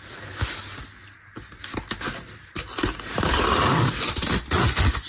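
The tear strip of a cardboard mailer envelope being ripped open along its top edge: quiet handling of the card at first, then rough tearing from about two and a half seconds in.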